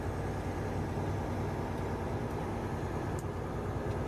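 Mack CXU613 tractor-trailer cruising at highway speed, heard from inside the cab: a steady engine drone and road noise, with a couple of faint clicks.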